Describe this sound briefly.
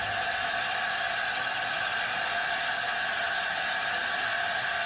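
Steam hissing steadily from LNER A4 Pacific No. 4464 Bittern as it stands with its train.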